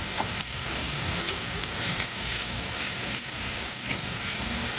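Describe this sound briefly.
Skewered squid and sausages sizzling on a hot flat-top griddle: a steady frying hiss.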